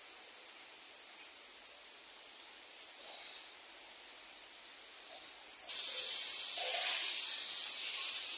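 Steady rain falling, an even hiss. About six seconds in it cuts abruptly to much louder heavy rain pouring off a roof edge and splashing onto a hard yard.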